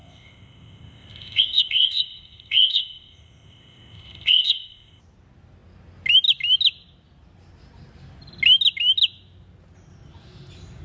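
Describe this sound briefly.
Caged prenjak calling.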